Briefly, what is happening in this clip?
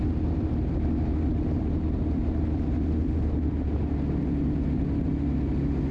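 Junior dragster's single-cylinder engine running at low speed as the car rolls along, heard from a camera mounted on the car. The engine's note holds steady, drifting slightly up and down in pitch.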